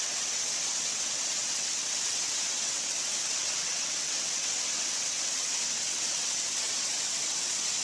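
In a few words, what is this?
waterfall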